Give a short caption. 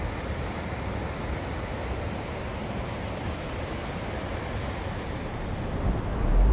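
Wind and road noise from a car driving on a wet road in heavy rain: a steady rushing hiss with a low rumble.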